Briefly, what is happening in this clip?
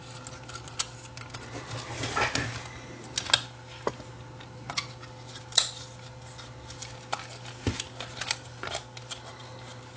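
Small plastic clicks and knocks, irregular and scattered, as the camcorder's body and viewfinder parts are handled and fitted back together.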